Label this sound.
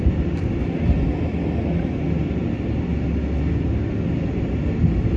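rumble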